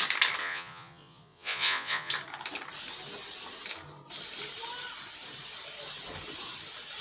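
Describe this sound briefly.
Aerosol spray-paint can: the mixing ball rattles in quick shakes.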